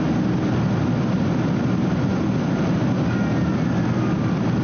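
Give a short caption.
Steady in-flight cabin noise of a Boeing 767-300 airliner, heard from a window seat over the wing: an even low rumble of jet engines and rushing air, with a faint steady whine above it.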